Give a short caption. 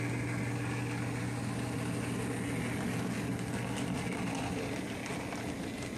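H0e scale model narrow gauge steam locomotive (HF 110) running slowly on its track.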